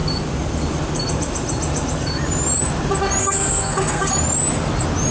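Marmoset giving four high, thin whistles in a row from about two seconds in, each rising in pitch. It is calling to the rest of its family group.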